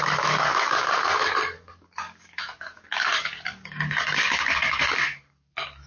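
Gloved fingers rubbing, scratching and tapping on a cardboard soap box as it is handled: two long stretches of dense scratchy rustling, with scattered clicks between them and near the end.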